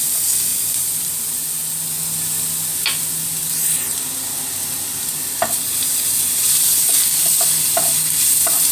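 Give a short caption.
Minced garlic frying in hot oil in a non-stick pan.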